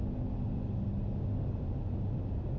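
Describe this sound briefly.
Car engine running with a steady low drone over tyre and wind noise, heard from inside the cabin while cruising on the open highway.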